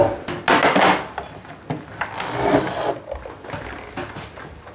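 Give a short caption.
Kitchen clatter: cups and crockery being handled and set down on a wooden table.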